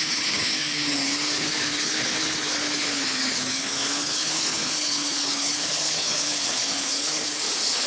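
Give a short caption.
John Deere 7720 super stock pulling tractor's turbocharged engine at full throttle under load.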